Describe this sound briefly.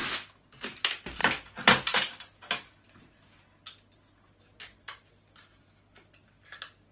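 Cordless drill-driver running in about a dozen short, irregular bursts as it backs screws out of a flat-screen TV's sheet-metal chassis, with the clatter of handled parts between the bursts.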